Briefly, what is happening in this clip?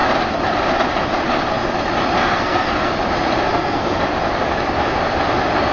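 Two Shay geared steam locomotives and their passenger cars rolling across a trestle bridge, a steady din of wheels and working locomotives.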